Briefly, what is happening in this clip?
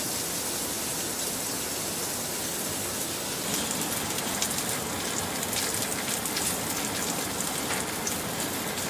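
Steady rain falling on tent fabric, heard from inside the tent.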